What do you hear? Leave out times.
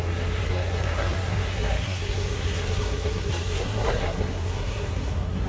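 Hitachi Zaxis 210F-5G excavator heard from inside the cab: the diesel engine runs at a steady working drone under a steady whine while the machine swings and works its arm.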